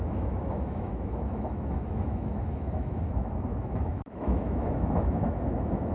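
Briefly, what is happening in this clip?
Pakistan Railways passenger train running through the mountains, heard from aboard a moving coach: a steady loud rumble of coaches and wheels on the track. The sound drops out for an instant several times.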